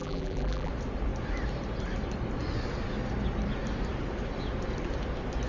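City morning ambience: a steady low hum under a few faint, sparse songbird chirps, with scattered light ticks throughout.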